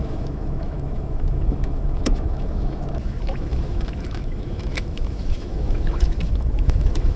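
Low rumble of wind on the microphone and water lapping against a kayak's hull, with a sharp knock near the start and a few light clicks.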